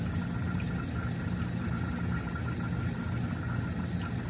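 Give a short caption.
Water hissing into a modular ice maker's mold as the fill comes on during its cycle, over a steady low hum.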